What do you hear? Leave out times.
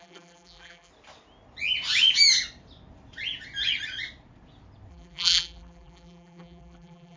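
Pet cockatiels and another small parrot calling.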